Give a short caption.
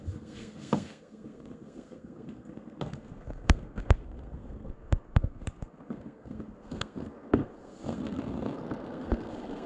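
Self-pressurising brass alcohol stove burning bioethanol during priming: the priming flame on the copper tube gives scattered sharp pops and crackles.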